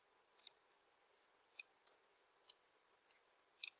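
Computer mouse clicking: about ten short, sharp clicks scattered irregularly.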